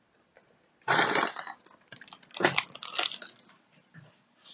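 A dog barking in short bursts, about three times, starting about a second in.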